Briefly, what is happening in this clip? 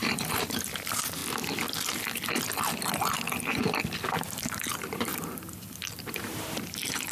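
Close-miked bites and chewing of crispy Kyochon Honey Combo fried chicken, its crisp skin crunching and crackling.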